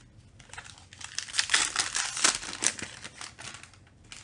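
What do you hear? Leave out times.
Foil wrappers of 2021 Panini Mosaic Football card packs crinkling and tearing as the packs are ripped open by hand.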